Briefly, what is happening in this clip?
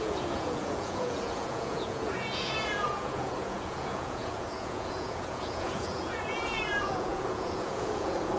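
Domestic cats yowling in low, drawn-out, wavering moans.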